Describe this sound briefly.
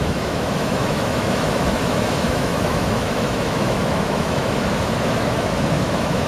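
Heavy ocean surf breaking in rows of whitewater.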